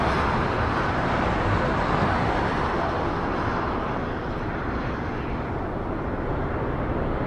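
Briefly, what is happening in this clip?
Jet airliner engine noise: a steady rumble that eases off.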